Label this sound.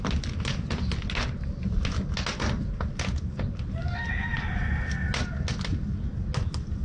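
rooster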